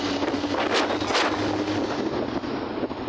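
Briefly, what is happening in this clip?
Steady noise of riding in a moving vehicle.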